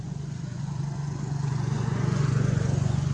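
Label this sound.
vehicle engine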